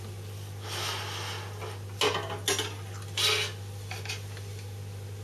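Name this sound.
handled objects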